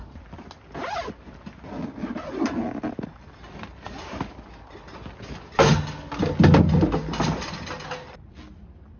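A tent door zipper pulled open, with rustling of tent fabric and handling noise, the loudest burst about six seconds in.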